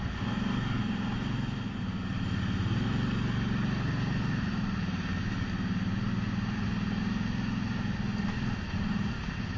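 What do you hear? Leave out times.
ATV engine running at low trail speed.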